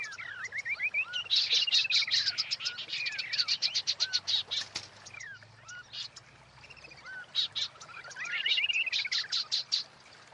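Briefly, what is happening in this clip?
Female white-rumped shama calling.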